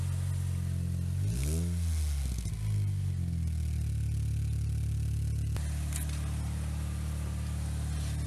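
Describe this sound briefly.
A car engine catching as it starts.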